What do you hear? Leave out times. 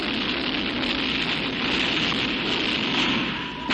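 Gunfire and explosions of street fighting on old news-film sound, over a dense steady din.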